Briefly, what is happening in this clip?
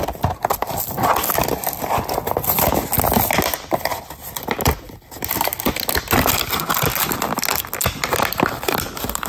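Toy-car blister pack being handled and opened by hand.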